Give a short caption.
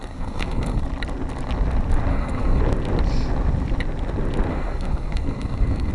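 Low road rumble from a moving vehicle, picked up by a loosely fixed 808 #3 keychain camera, with frequent clicks and rattles.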